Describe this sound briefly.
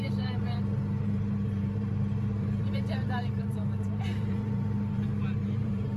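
Tractor engine running at a steady pitch, a constant low drone heard from inside the closed cab.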